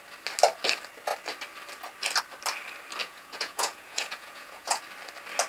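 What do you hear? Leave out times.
Slime mixed with Lego pieces and beads being squeezed and kneaded by hand, giving a steady run of irregular small wet pops and clicks.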